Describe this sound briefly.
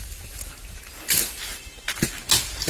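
Curved brush-cutting knife slashing through weeds and brush.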